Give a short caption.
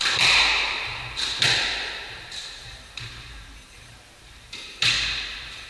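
Squash ball being struck by rackets and hitting the court walls.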